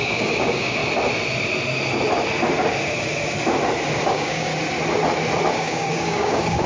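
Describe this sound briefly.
Green Yamanote Line electric commuter train pulling in and slowing to a stop: a whine that falls in pitch as it slows, with wheels clacking over the rails.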